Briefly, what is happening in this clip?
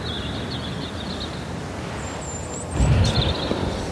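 Small birds chirping and trilling over steady outdoor background noise.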